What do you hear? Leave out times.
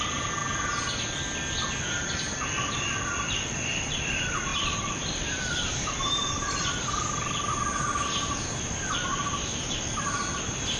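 Tropical forest ambience: insects keep up a steady high-pitched drone.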